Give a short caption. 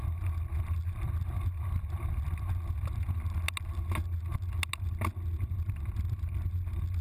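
Steady low rumble of wind and movement buffeting a moving camera's microphone.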